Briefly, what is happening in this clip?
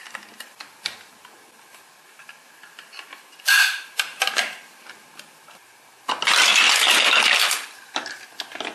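Large plastic building bricks being handled and snapped together: scattered sharp clicks and taps of plastic on plastic.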